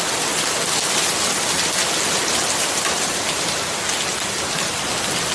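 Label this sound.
rain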